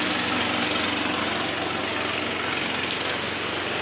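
A motor running steadily, a constant low hum that does not change in pitch or level.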